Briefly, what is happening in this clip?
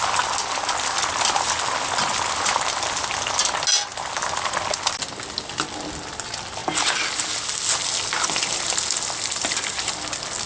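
Beaten egg sizzling on a hot flat-top griddle, with occasional scrapes and clicks of a metal spatula.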